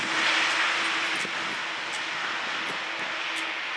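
Boeing 747-400 rolling out on a wet runway just after touchdown: a steady roar from its jet engines mixed with the rush of water spray from the tyres, with a steady low tone running underneath. The sound eases slightly about one and a half seconds in.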